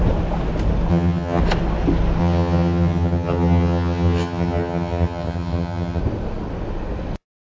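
A small motorboat running at low speed: steady engine hum with wind buffeting the microphone and water rushing along the hull, and a few light clicks. The sound cuts off abruptly near the end.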